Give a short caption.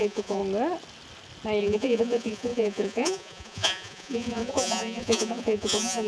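Steel spoon stirring and scraping vegetable masala around an iron kadai: strokes of a wavering, squealing scrape over the sizzle of frying.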